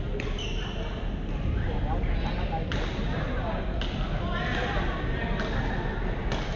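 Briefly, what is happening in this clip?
Badminton rackets hitting shuttlecocks on several courts at once.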